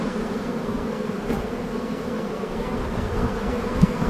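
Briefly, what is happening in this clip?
Steady buzzing hum of a crowded honeybee colony in an opened hive box, its frames covered in bees.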